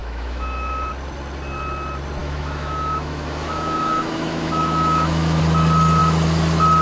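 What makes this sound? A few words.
motor grader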